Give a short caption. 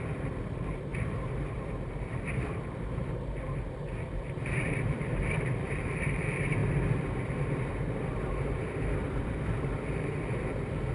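Longboard wheels rolling on rough asphalt, mixed with wind buffeting the camera microphone.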